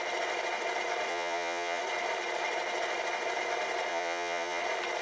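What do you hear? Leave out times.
HO-scale brass E9 model's LokSound 5 sound decoder playing a steady diesel engine idle through the model's tiny onboard speaker. The sound is thin, with almost no bass.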